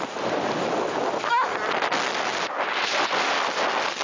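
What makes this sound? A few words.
skiing wind noise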